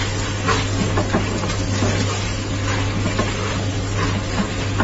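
Silicone spatula stirring squid pieces with onion and wine in the non-stick bowl of an electric multicooker set to sauté: quiet scattered scrapes and soft clicks over a faint sizzle, with a steady low hum underneath.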